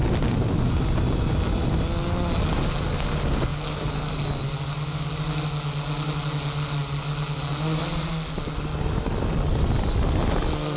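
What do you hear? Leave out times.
Quadcopter drone's motors and propellers humming steadily, with wind buffeting the microphone.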